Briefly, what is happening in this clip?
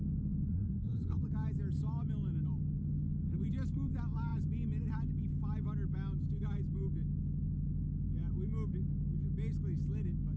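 Steady engine and road drone of a small car cruising at constant speed, heard from inside the cabin, with a man talking over it.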